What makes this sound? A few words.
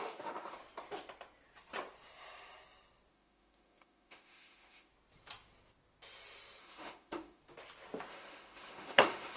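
person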